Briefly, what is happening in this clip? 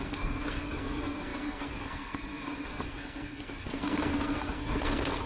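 Mountain bike ridden over a rocky trail.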